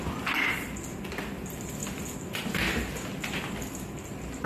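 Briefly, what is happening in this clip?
Kittens playing on a carpeted cat tree: a handful of irregular thumps, bumps and scuffs as they jump, land and bat at a hanging toy.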